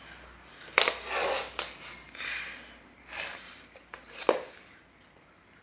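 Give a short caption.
Handling noise of licence plates, a plastic one and an aluminium one, being shifted and slid about on a wooden desk: a string of short scraping swishes with two sharp clicks among them.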